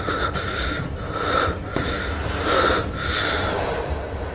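A person's shaky, sobbing breaths: about six quick noisy inhales and exhales with sniffs, in the distress of pleading and crying.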